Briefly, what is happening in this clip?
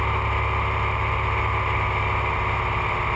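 Rockwell Commander 114's six-cylinder Lycoming IO-540 engine and propeller heard from inside the cockpit on a landing, a steady drone whose pitch slowly falls as power comes back.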